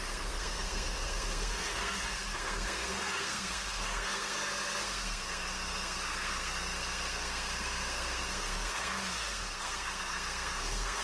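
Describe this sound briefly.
Honda 2.2 i-CTDi four-cylinder diesel being cranked on the starter and struggling to catch, its speed rising and falling again and again. The fuel pipes and common rail have just been refitted, so the engine has to clear air from the fuel system before it runs.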